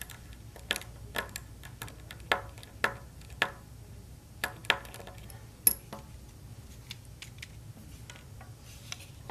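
Light, irregular metallic clicks and taps of a mini screwdriver and tiny screws on a small circuit-board assembly as the screws are backed out and handled: about a dozen sharp ticks, the sharpest about five and a half seconds in.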